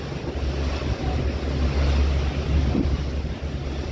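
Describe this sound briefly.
Strong wind buffeting the microphone on a moving boat's open stern deck, over the boat's engine running and its wake churning.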